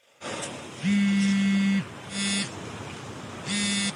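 Smartphone vibrating with an incoming call: a buzz of about a second, then two short buzzes.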